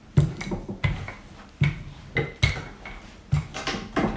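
Wooden rolling pin working pie dough on a marble pastry board: a run of knocks and thuds, roughly one every half second to second.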